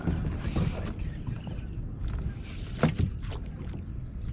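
Water lapping against a plastic kayak hull, with wind on the microphone. About three seconds in come a couple of sharp knocks as gear is handled against the hull.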